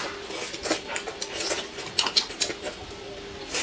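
Close-up eating sounds: chewing and lip smacking, with chopsticks tapping against a plate in irregular clicks, over a faint steady hum.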